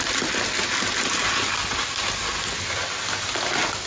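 Small dry grains poured from a plastic bag into a pan, a pattering hiss of grains landing.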